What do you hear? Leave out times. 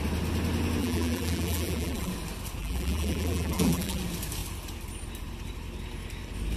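A pickup truck's engine runs steadily under load as it pulls on a strap tied to a grapevine.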